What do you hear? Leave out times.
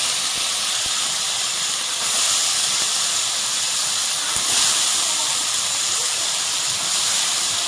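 Ridge gourd and potato pieces sizzling in hot oil and spice paste in a metal karahi, a steady hiss.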